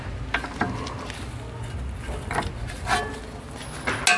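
Audi S3 rear brake caliper being slid over the new pads onto its carrier: light metallic clicks and scrapes, with a few sharper clinks that ring briefly near the end.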